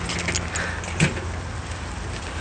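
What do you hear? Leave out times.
Footsteps on gravel, a couple of distinct steps, over a steady low engine-like hum in the background.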